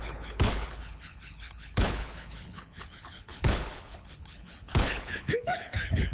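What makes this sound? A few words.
bang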